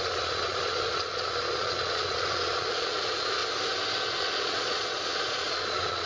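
Demolition excavator with a sorting grapple running steadily under load, its engine and hydraulics giving a constant drone with a high whine on top, as the grapple arm swings.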